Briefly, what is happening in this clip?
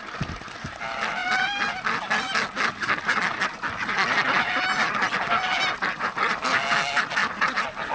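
A flock of domestic geese and ducks calling together.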